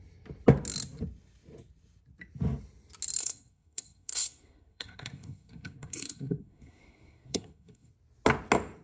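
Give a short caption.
Ratchet wrench clicking in short strokes as it slowly turns a bolt-and-socket puller, drawing the pump non-return valve body out of a Laycock de Normanville D-type overdrive housing.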